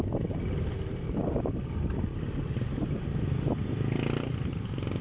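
Motorcycle running along a road in traffic: steady engine and road rumble.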